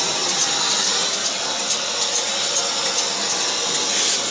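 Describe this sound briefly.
Handheld butane blowtorch hissing steadily as its flame singes a plucked chicken.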